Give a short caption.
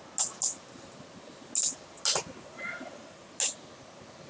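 Computer mouse and keyboard clicks while working in 3D modelling software.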